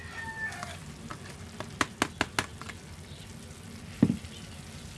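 Salsa and onion sizzling in a frying pan as boiled lechuguilla flower buds are tipped in and stirred with a metal spatula. The spatula clicks against the pan four times in quick succession about two seconds in, and knocks once a little after four seconds. A rooster's crow trails off in the first second.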